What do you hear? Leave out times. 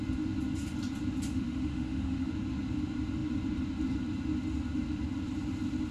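Steady low rumble of kitchen machinery running.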